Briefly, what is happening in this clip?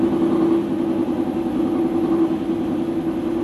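Electric potter's wheel running at a steady speed, its motor giving a steady hum.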